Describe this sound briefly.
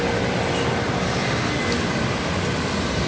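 Steady road traffic noise on a city street: a low, even rumble of passing vehicles.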